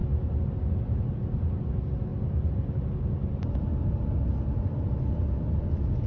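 Steady low rumble of a car on the move, road and engine noise heard from inside the vehicle, with a faint steady hum and no change across the picture cuts.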